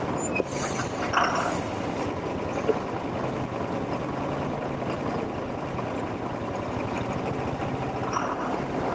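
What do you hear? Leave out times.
Motorcycle engine running as the bike is ridden.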